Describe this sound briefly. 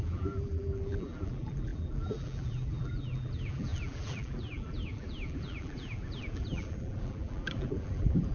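Low steady hum of a bass boat's motor.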